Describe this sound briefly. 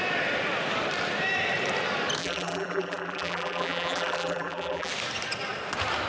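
A hard hand-pelota ball bouncing on the fronton floor between points while voices murmur.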